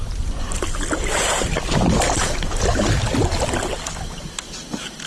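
Hooked bass thrashing and splashing at the surface of the water, a run of splashes loudest about two seconds in, over a low rumble that drops away near the end.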